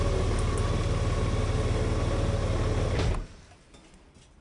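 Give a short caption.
Honda Gold Wing motorcycle.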